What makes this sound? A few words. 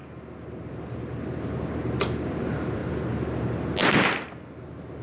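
rifle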